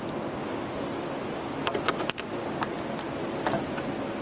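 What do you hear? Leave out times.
Scattered sharp metal clicks and clinks of hand tools and screw hardware as a replacement knife is fastened onto a cast-iron miter trimmer, over a steady background noise.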